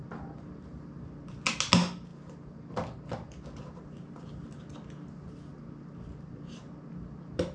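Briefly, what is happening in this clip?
Scattered clicks, taps and short scrapes of a small screwdriver and pry tool working on a metal-bodied flip phone as it is taken apart.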